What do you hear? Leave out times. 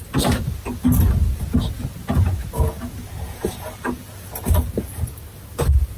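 Hands handling things: scattered light knocks and rustling.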